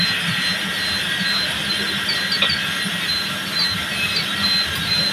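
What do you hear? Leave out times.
Computerized jacquard flat knitting machine running, its carriage travelling along the needle beds: a steady mechanical hiss and whir with a thin high whine that comes and goes.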